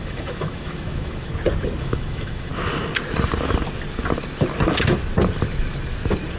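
Wind and water noise around a small fishing boat at sea, with scattered sharp knocks and clicks of gear against the boat, loudest in a cluster about five seconds in.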